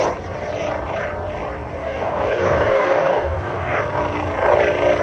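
Xenopixel V3 sound board of a SabersPro Revan replica lightsaber playing its blade hum through the hilt speaker just after ignition, the ignition sweep dying away at the start. The hum swells and falls as the blade is swung.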